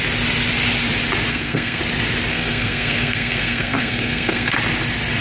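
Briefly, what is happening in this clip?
Shish kabobs sizzling on a hot charcoal grill grate, a steady hiss that is the sign the grate is hot enough to sear. A few sharp clicks and clacks.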